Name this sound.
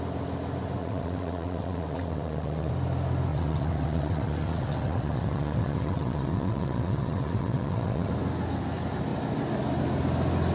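bus engine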